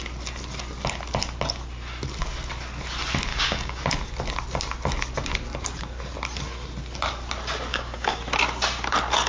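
Fork stirring sticky shaving-cream slime in a plastic tub, with irregular clicks and scrapes as the fork knocks and drags against the tub.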